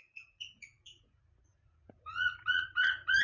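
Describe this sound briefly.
Baby macaque calling loudly for its keeper with high, piping calls. First comes a run of about eight short cheeps that grow fainter. After a pause comes a louder run of six calls, each rising and falling in pitch.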